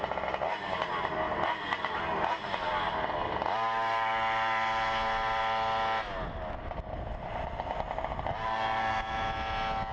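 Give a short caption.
Goped GP460's small two-stroke engine running under throttle as the scooter pulls away and rides.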